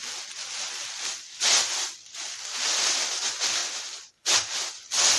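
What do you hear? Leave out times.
Leafy birch branches rustling and crackling as they are handled and gathered into bundles for bath besoms.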